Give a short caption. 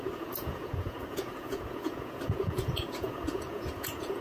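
Close-up eating sounds: chewing and wet mouth clicks, with soft irregular knocks, over a steady low hum.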